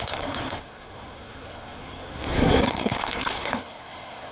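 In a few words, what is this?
plastic toy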